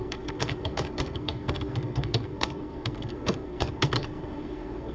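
Typing on a computer keyboard: a quick, irregular run of keystroke clicks, with one louder key press near the end.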